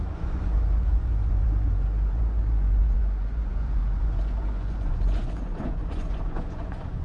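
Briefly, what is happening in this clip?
Motorcycle engine running at low road speed, its note rising and falling a little, with wind rumble on the microphone.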